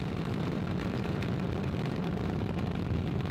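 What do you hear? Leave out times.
Ariane 5 ECA rocket at liftoff and climb: its two solid rocket boosters and Vulcain 2 main engine firing, heard as a steady low rumble.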